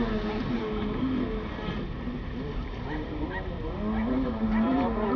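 Distant jet ski engine revving, its pitch rising and falling in waves, louder in two spells near the start and near the end.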